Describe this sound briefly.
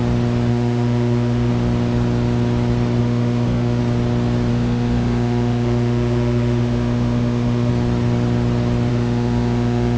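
Steady electrical mains hum, low and unchanging, with a faint hiss beneath it and no programme sound over it.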